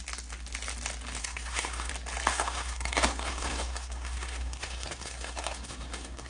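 Crinkling plastic packaging as a strip of small bags of diamond-painting rhinestones is handled, with irregular crackles throughout.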